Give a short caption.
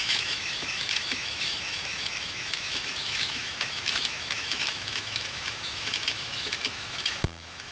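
Intermittent metal clicks of a ratchet wrench snugging down the cylinder head bolts on a Yamaha Badger YFM80 engine.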